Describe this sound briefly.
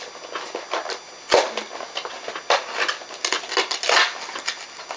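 Toy box packaging being handled and opened by hand: irregular rustles, taps and clicks, with a few sharper clicks scattered through.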